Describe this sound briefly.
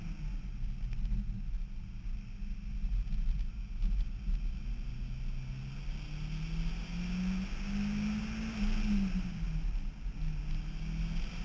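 Turbocharged 1985 Toyota Celica GT-S engine under hard driving on an autocross course, its revs climbing and falling again and again as the car accelerates between cones and slows for turns, over a steady low rumble.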